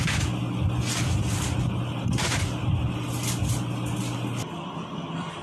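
Steady low hum with a few knocks and rustles; the hum cuts off suddenly about three-quarters of the way through.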